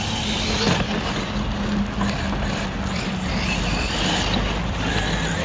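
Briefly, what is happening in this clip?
Electric RC monster truck (Traxxas Maxx 4S with a Surpass 4076 2200 kV brushless motor) driving across grass and sand. Its motor and drivetrain whine up and down with the throttle over a steady rushing noise.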